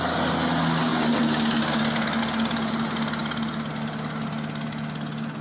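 Heavy dump truck driving past: engine and tyre noise swell to a peak about half a second in, then fade as it pulls away down the road.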